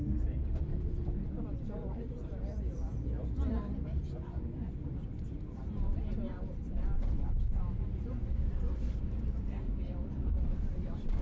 Bus nach Leuk im Wallis
Busgeräusche nach Leuk für Umsteigen in Zug
Inden, Schweiz, 9 July 2011